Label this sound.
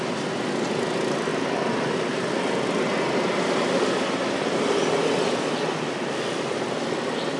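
road traffic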